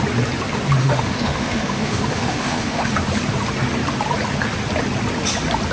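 Shallow forest stream trickling and running over rocks, a steady wash of water.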